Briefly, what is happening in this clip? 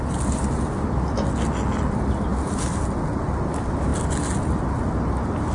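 Mute swan working its nest: dry reed and straw crackling and rustling in short bursts as it moves the stems with its bill, over a steady background hiss.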